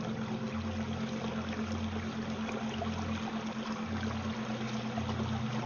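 Water pouring and trickling in a hexagon aquarium, a steady splashing hiss, with a low hum underneath.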